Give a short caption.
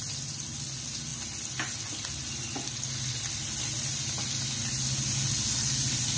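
Butter sizzling as it melts in hot oil in a pan, a steady hiss that grows slowly louder.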